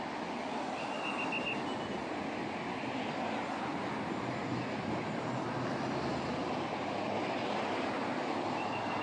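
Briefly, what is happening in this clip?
Road traffic: cars and trucks passing on a multi-lane road.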